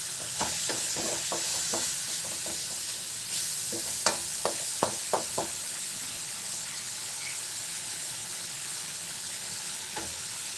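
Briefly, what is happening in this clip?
Pieces of raw pork sizzling steadily in hot oil in a large metal wok as they are sautéed until fried, the sizzle easing slightly over time. A wooden spatula stirs the meat.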